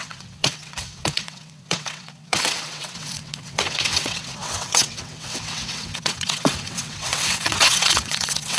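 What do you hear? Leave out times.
Dry leaf litter rustling and crunching underfoot, with many sharp cracks of sticks and branches breaking at irregular intervals.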